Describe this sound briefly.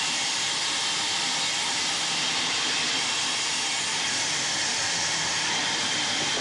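Large vertical log bandsaw running with its blade sawing lengthwise through a log, a loud steady hiss with a faint high whine through it.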